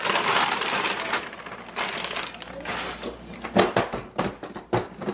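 Plastic gallon bag crinkling as seasoned beef stew meat is emptied out of it into a slow cooker's crock, then several sharp knocks against the crock about three and a half seconds in and near the end.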